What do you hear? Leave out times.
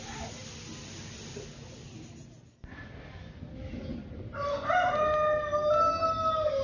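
A wooden knife handle being rubbed and burnished by hand with a fibrous pad, a soft scratchy hiss.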